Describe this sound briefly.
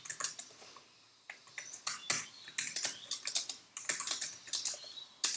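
Typing on a computer keyboard: irregular runs of keystroke clicks.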